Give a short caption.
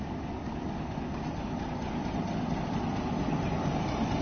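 A Pakistan Railways diesel-electric locomotive's engine runs under power as it pulls a passenger train out. It grows steadily louder as the locomotive comes up close and passes.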